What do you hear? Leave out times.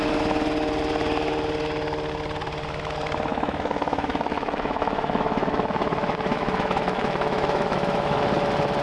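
Rotorway-type two-seat kit helicopters flying low overhead and hovering: steady piston engine and rotor noise with a sustained drone, its pitch shifting a few times as the aircraft pass.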